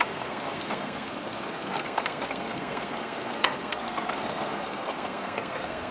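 Light, irregular clicks and ticks from a hamster moving in a plastic exercise wheel, over a faint steady hiss; the sharpest click comes about three seconds in.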